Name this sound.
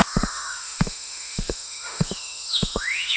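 tractor engine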